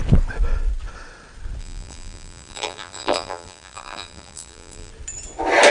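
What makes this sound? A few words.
caster bracket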